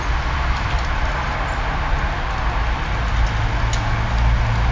all the mornings of the ... - aug 19 2013 monday 07:47